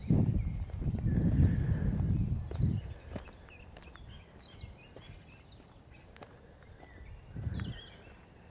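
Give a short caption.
Outdoor ambience.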